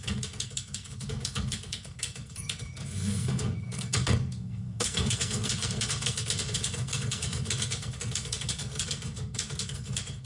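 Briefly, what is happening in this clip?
Antique Royal manual typewriter being typed on.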